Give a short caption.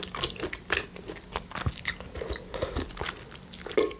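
A person chewing a mouthful of food close to a microphone, with irregular crunching and mouth clicks throughout and a few louder crunches.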